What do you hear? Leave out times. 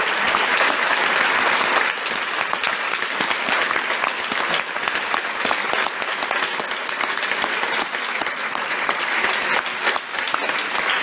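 Theatre audience applauding a ballet curtain call.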